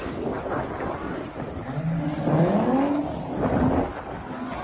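Car engine revving hard while the car does a burnout, its tyres spinning in thick smoke. The engine note climbs sharply from about two to three and a half seconds in, over a steady rush of tyre and exhaust noise.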